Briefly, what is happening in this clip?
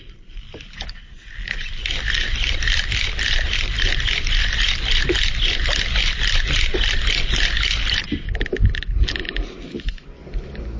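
Spinning reel under load from a hooked fish, giving two long runs of fast, even ticking with scattered sharp clicks and knocks between them.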